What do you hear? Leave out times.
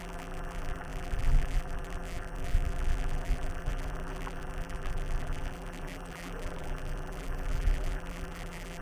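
Steady electrical hum made of many evenly spaced tones, with irregular low thumps and rumbles from movement close to the microphone.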